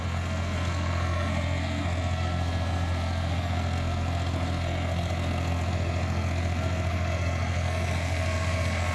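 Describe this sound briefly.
Farmtrac XP41 tractor's three-cylinder diesel engine running steadily under heavy load, dragging a rear implement through loose sandy soil while its rear wheels slip and dig in.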